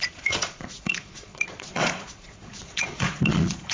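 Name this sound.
snack crunch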